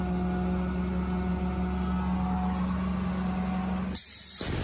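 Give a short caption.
Sullair 750 cfm portable air compressor with its Caterpillar diesel running steadily.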